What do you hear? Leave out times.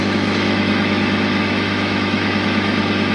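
Wood lathe running steadily, its motor giving an even hum.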